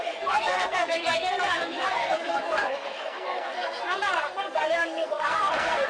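Speech only: voices talking quickly with almost no pause.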